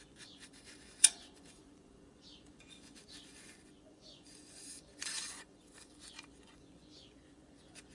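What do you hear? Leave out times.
Sharp metallic clicks and snaps of an AR-15's action with a Rare Breed FRT-15 forced-reset trigger being worked by hand: charging handle, bolt carrier and trigger parts. The clicks come singly and scattered.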